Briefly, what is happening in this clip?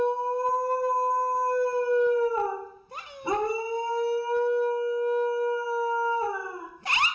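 A dog howling in a series of long drawn-out notes with short breaks between them. The first few are held at a steady pitch, and the later ones start higher and slide down.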